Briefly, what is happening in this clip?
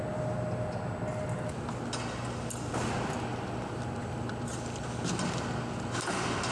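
Steady mechanical drone of hangar machinery with a low hum, overlaid by scattered metallic clicks and knocks of tools on aircraft parts.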